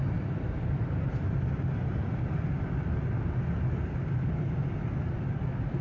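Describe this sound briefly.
Car driving at steady speed: a continuous low rumble of road and engine noise heard from inside the cabin.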